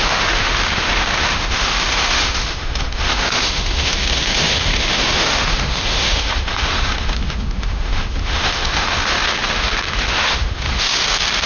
dry leaves of an aspen on high soft grass
Markovci, Slovenia, 30 September 2012, ~17:00